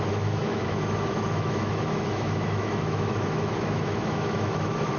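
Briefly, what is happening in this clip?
Powerboat engine running steadily at a cruising speed of about 20 knots (24 mph), with the rush of the churning wake behind the stern.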